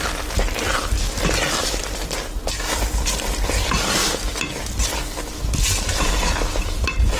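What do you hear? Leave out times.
A spatula folding oats and coconut through a thick, hot cocoa-sugar mixture in a stainless steel pot, with wet stirring and scraping and occasional short knocks against the pot.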